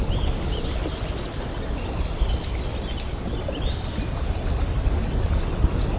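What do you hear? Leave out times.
Outdoor garden ambience.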